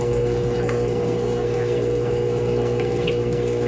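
Reef aquarium equipment humming steadily, with faint trickling and dripping of circulating water.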